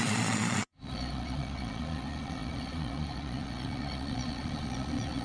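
A loud rushing noise cuts off about a second in. It is followed by the steady low running of a John Deere combine harvester's diesel engine.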